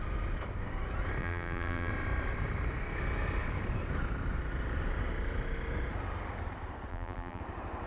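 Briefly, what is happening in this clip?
Honda CRF250L single-cylinder engine running as the motorcycle rides along, with wind rumble on the microphone.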